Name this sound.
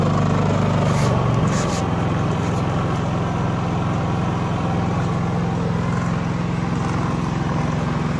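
generator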